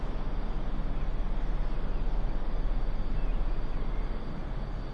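Steady low rumble of outdoor background noise, heaviest in the deep bass, easing off near the end.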